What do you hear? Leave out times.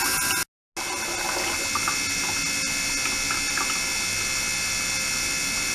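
Water running from a plastic tube into a small glass tank and churning around a submerged ultrasonic probe.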